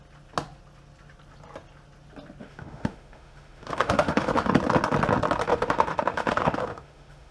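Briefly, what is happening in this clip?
Cooked, sauced chicken wings shaken inside a closed plastic food container.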